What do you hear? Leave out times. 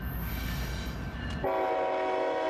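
Union Pacific freight locomotive's multi-chime air horn sounding the grade-crossing signal as the train approaches: two long blasts, a short one and a final long blast.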